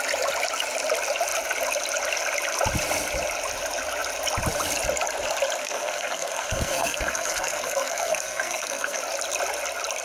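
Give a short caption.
Shallow rocky creek babbling over stones: a steady rush and trickle of water. A few soft low thumps come through now and then.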